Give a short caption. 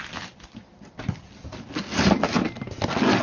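Cardboard shipping box being opened by hand: irregular rustling, scraping and crinkling of the cardboard flaps and packing tape.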